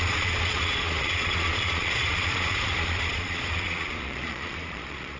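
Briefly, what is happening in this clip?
Wind rushing over the camera's microphone on a moving motorcycle, with engine and road noise underneath.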